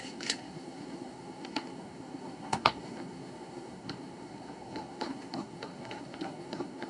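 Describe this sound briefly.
Irregular small clicks and taps of a screwdriver working the fixing screws of a plastic wall switch plate as it is screwed onto its mounting box, over a faint steady hum.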